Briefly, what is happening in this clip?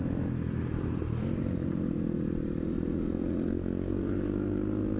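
Motorcycle engine running on the move.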